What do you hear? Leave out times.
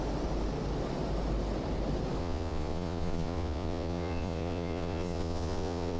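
Odakyu commuter train standing at an underground platform: a steady low rumble from the train and station.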